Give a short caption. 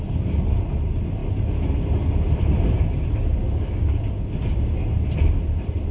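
Passenger train running at speed: a steady low rumble of the wheels on the rails, heard from inside the carriage.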